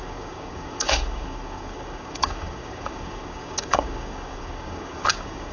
Sound effects > Objects / House appliances
FOLYProp-Blue Snowball Microphone, CU Box, Wooden, Boatswain Pipes, Open, Close Nicholas Judy TDC
A wooden boatswain pipe box opening and closing.
Blue-brand, Blue-Snowball, boatswain-pipe, box, close, open, wooden